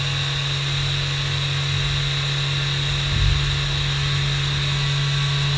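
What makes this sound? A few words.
hum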